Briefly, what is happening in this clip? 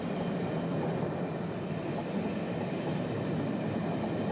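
Class 66 diesel locomotives, with their two-stroke V12 diesel engines, passing with a test train. A steady engine drone grows louder as the train approaches.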